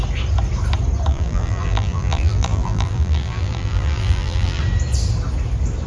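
Outdoor background: a steady low rumble with scattered light clicks and ticks, and a short falling high chirp about four and a half seconds in.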